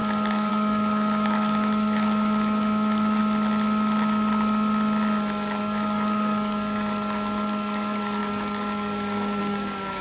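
La Marzocco Strada EP espresso machine's pump humming steadily during a shot, a steady pitched drone with overtones. Its pitch drops about nine and a half seconds in and again near the end as brew pressure is lowered in manual mode, from about 8 bar toward 6.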